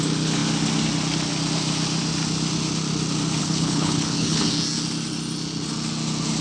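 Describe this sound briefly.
Steady drone of an engine driving the concrete-pouring machinery during a slab pour, with a shifting hiss over it that swells now and then.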